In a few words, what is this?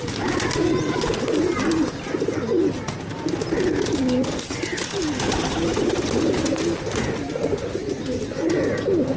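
pigeon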